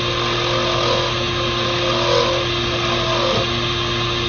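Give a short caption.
Small lathe motor running with a steady hum while a deer antler pen blank is worked on it, with a shifting scraping sound and a few brief louder bumps.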